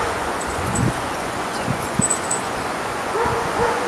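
A few faint, short dog vocalizations over a quiet background: one right at the start and a couple more near the end.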